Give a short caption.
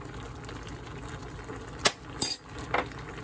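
Water boiling and bubbling in a steel pot of sliced bamboo shoots, stirred with a wooden spoon.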